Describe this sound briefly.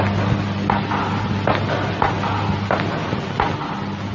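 Slow, evenly paced footsteps.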